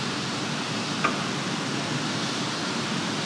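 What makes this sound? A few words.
background hiss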